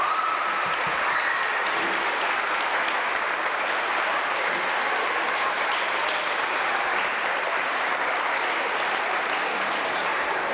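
Audience applauding steadily as a graduating class stands to be presented.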